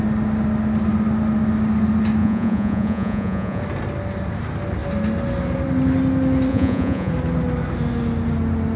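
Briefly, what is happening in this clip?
A London bus's engine and driveline heard from inside the saloon while driving, the pitch rising, holding and falling several times as the bus accelerates, cruises and slows. Light clicks and rattles from the interior fittings come through now and then.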